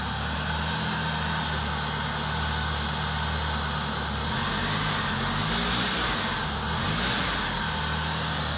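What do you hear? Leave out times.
Supercharged Honda K24 inline-four idling at about 1200 rpm on its first start, still cold.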